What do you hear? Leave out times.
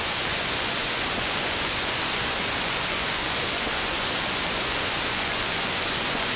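Loud, steady static hiss like white noise, unchanging throughout.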